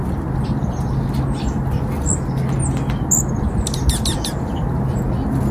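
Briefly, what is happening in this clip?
Small songbirds chirping and chipping on and off.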